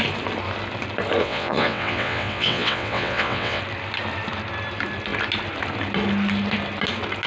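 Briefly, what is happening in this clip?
Balay shells being stirred with a wooden spatula in a metal wok: irregular clicking and knocking of shells and spatula against the pan over a steady sizzle of the simmering sauce.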